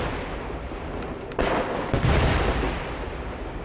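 Large aerial firework shells bursting overhead: a deep rumble from a burst just before fades away at the start, then two sharp booms about half a second apart, roughly one and a half and two seconds in, each followed by a long rolling rumble.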